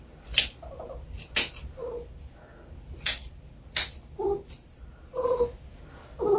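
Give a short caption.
Elderly Bichon–Shih Tzu mix dog making short complaining vocal sounds again and again, while grooming scissors snip with sharp clicks at the hair on its front paw.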